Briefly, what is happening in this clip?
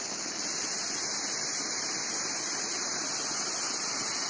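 Small waterfall pouring down onto rocks and into a shallow pool, heard close up as a steady, even rush of falling and splashing water.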